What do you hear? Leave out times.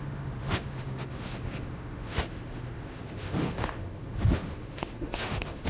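Hands working a man's head and neck in a barber's massage: scattered short cracks, taps and rustles of fingers on hair and skin.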